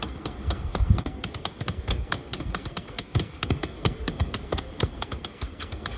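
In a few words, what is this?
tapping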